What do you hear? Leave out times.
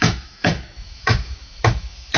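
Sharp knocks of a hand tool striking bamboo.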